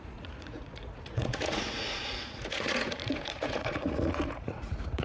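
Handling noise from a phone being held and moved: soft rustling and a few light clicks.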